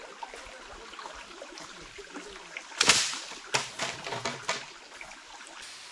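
Footsteps crunching and rustling over forest leaf litter, with a sharp, louder crunch or knock about two and a half seconds in and a few more strong steps after it.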